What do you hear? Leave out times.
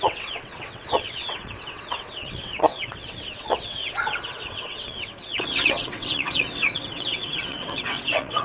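A brood of chicks peeping continuously in dense, high-pitched chirps, with short lower clucking notes from young chickens scattered through it.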